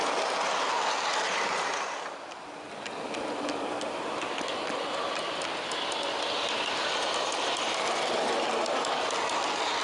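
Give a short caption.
Metal wheels of G scale model freight cars rolling over garden-railroad track, heard from a car riding in the train: a steady rolling rumble with frequent sharp clicks over the rail joints.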